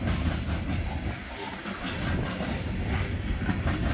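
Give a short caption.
Norfolk Southern freight train of tank cars and covered hoppers rolling past at close range: a steady rumble of wheels on rail, with a clickety-clack of wheels over the rails.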